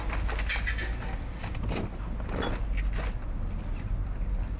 Sollefteå, Sverige - Recycling paper and plastics
On the World Listening Day of 2012 - 18th july 2012. From a soundwalk in Sollefteå, Sweden. Recycling paper and plastics, a short discussion on recycling takes place around the containers. Recorded at the car parking place, recycling area of Coop Konsum shop in Sollefteå. WLD